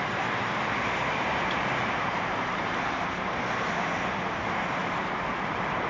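Steady outdoor street noise: an even, unbroken traffic-like hiss and rumble.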